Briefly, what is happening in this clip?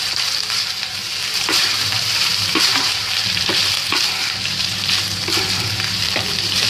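Cooked rice being stir-fried in a hot non-stick pan with garlic, chilli, onion and soy sauce: a steady sizzle, with the spatula clicking and scraping against the pan now and then as the rice is tossed.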